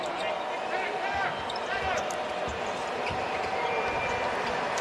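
Basketball court sounds in an arena: a ball bouncing on the hardwood and a few short sneaker squeaks about one and two seconds in, over a steady background hum.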